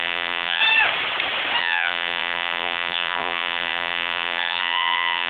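Kittens mewing: three high, thin mews, one about half a second in, a falling one about one and a half seconds in, and a longer held one about four and a half seconds in.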